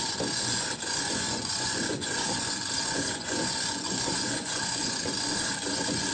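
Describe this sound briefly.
Hand-chain hoist being pulled to lift the front of a snowmobile.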